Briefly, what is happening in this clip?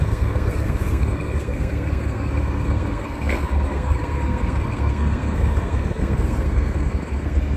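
Scania S tractor unit's diesel engine idling steadily.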